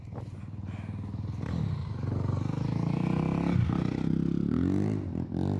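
A motor vehicle's engine passing on the street, growing louder from about a second in and loudest around the middle.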